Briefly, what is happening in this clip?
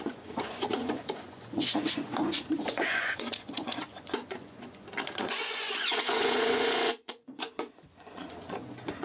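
Clicks and knocks of a plastic clamp and parts being handled.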